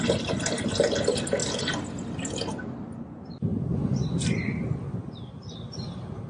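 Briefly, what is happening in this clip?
Water poured from a glass jug into a stainless steel stockpot, splashing in two long pours and a shorter third.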